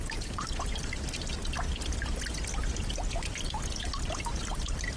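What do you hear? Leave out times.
Steady trickle of running water, full of small splashing ticks, over a low rumble.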